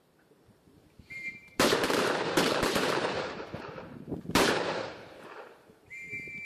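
A short whistle blast, then a ragged volley of rifle shots from several shooters firing at once, each shot ringing out in a long echo, and another single loud shot about four seconds in. Near the end comes a longer whistle blast.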